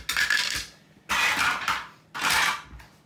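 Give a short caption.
Cofra steel-toe rubber boots stomping a hard orange plastic toy on a tiled floor: sharp cracks and crunches of plastic breaking, with fragments clattering on the tiles. The stomps come in rapid runs with short pauses between.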